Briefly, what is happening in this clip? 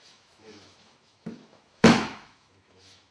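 Hard strikes landing on a padded kick shield.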